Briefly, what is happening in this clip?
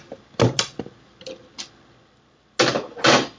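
Seagate ST410800N hard drive being taken apart by hand: scattered clicks and knocks of a screwdriver and metal parts, with stretches of scraping and rubbing as the circuit board and drive body are handled.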